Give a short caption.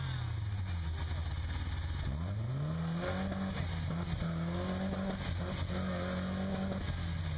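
Lifted 4x4 pickup truck's engine working as it crawls up a steep, rutted mud hill.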